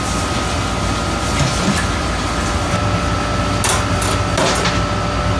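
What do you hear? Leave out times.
A few sharp clicks of the portafilter being handled.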